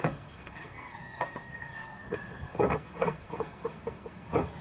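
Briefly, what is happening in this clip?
Car brake pedal being pumped.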